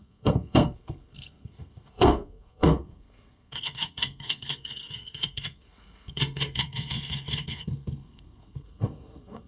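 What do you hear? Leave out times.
Steel parts of a bearing carriage being handled and assembled: sharp metal clicks and knocks of bolts, nuts and steel tubes against each other and on the bench.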